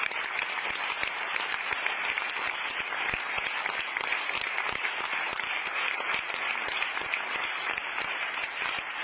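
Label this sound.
applause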